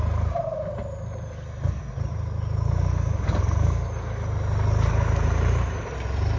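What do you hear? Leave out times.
Kubota M7508 tractor's turbodiesel engine working under load while pulling a disc plough, running with a steady note and a turbo whistle.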